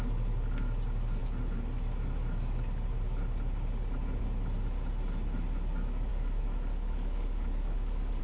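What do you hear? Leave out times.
Peterbilt 389 truck's Cummins ISX15 diesel engine running with a deep, steady hum.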